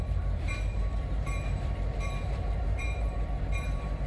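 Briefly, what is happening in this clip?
Diesel switcher locomotive pulling passenger coaches slowly past.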